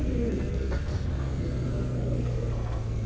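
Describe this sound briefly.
Motorcycle engine running at road speed under a heavy rush of wind on the microphone.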